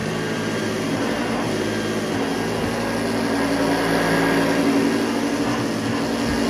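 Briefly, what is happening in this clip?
Hoover Junior Exclusive U1206 upright vacuum cleaner switched on.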